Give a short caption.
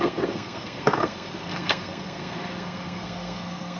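A few light clicks of metal tools being handled and set down.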